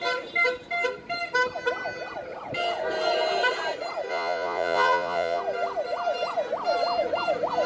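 Car horns honking in short rhythmic beeps, then from about two seconds in a fast yelping siren wail that rises and falls about three times a second over a steady horn tone.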